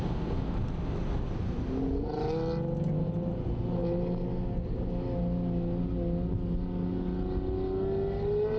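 Lamborghini Murcielago's straight-piped V12 under way, heard from a following car: road and wind rush at first, then the engine note comes through clearly, holds, climbs steadily as the car accelerates and drops near the end as the revs fall.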